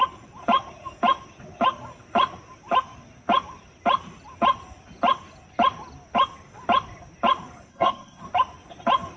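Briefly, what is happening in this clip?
White-breasted waterhen (dahuk) calling.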